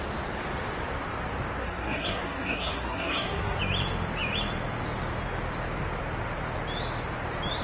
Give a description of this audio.
Birds in a little forest in front of the beach, Houlgate, Normandy, France, Zoom H6